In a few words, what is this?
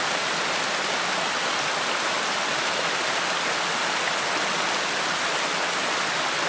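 stream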